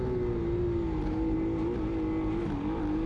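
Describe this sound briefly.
Yamaha WR250R dual-sport motorcycle's single-cylinder four-stroke engine running continuously, its pitch rising and falling as the throttle is opened and closed on a trail ride.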